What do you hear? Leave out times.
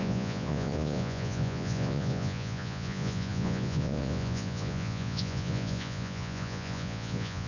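Steady rain falling.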